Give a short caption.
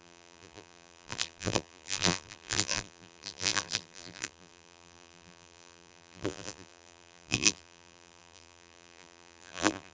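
Clicks, clinks and rattles of the television's circuit board and tools being handled, in several short bursts with quiet gaps between them.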